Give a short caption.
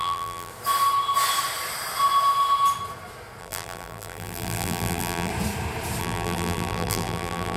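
Station platform sounds: a steady train rumble.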